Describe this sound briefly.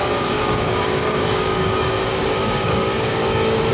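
Meitetsu 6000 series resistor-controlled electric multiple unit heard from inside the car, its traction motors and gears whining steadily in several tones over the rumble of the wheels on the rails while running at speed.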